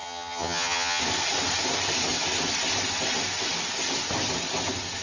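Ground masala and spice powders frying in hot oil in a kadai: a steady sizzle that jumps up sharply about half a second in, while a spatula stirs the pan.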